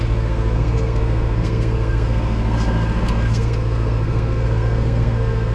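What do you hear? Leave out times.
Valtra N91 tractor's diesel engine running steadily under ploughing load, heard from inside the cab as a constant low drone, with a few faint light clicks and rattles.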